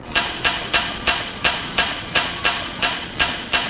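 Hand tool working a bolt on a steel suspension knuckle: sharp metallic clicks start about half a second in and come at an even pace of about three a second, each ringing briefly.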